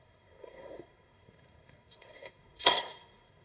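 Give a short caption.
Close-miked eating with a spoon and fork from a bowl of sour soup: scattered light clicks of the utensils and soft chewing.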